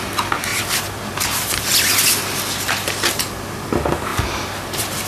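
Gloved hands handling a Blu-ray case and its thin cardboard artwork insert: scattered rustles and scrapes of card sliding and being unfolded, with a couple of soft knocks a little past the middle, over a steady low hum.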